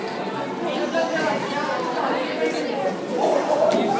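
Indistinct background chatter of several voices talking at once, with no clear words, and a sharp click near the end.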